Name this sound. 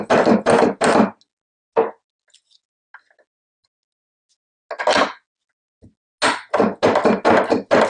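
reed profiler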